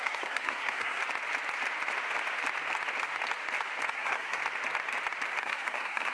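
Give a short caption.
A crowd applauding: a steady, unbroken round of clapping from many hands.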